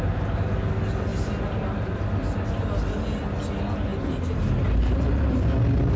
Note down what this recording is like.
Onboard the vaporetto in Venezia, recorded with Zoom H6